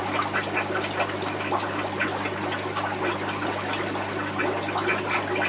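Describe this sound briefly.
Aquarium equipment running: water trickling and bubbling steadily over a low, steady hum.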